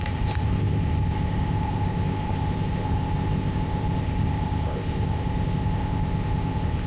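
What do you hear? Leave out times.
Boeing 787 Dreamliner cabin noise on descent for landing: a loud, steady low rumble of engines and airflow with a steady high whine running through it.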